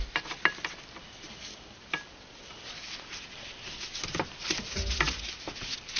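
Scattered light metallic clicks and knocks as a bench vise handle is turned, clamping an MTD disc-brake caliper to press out a stuck brake piston.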